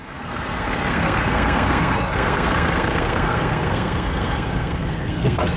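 Steady background ambience with an even rushing noise, like distant traffic, fading in over the first second and then holding level. A couple of sharp clicks come near the end.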